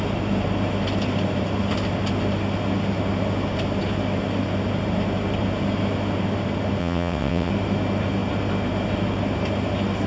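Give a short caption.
Steady low hum inside a stationary E3-series Shinkansen car: its onboard equipment and air conditioning running while the train stands at the platform.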